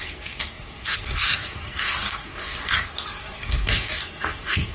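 Cardstock greeting cards being slid across and set down on a craft mat: faint, scattered rustles and light taps.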